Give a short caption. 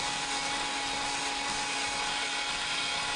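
Electric hand mixer running steadily at one speed, its beaters whipping a thick pudding mixture in a glass bowl.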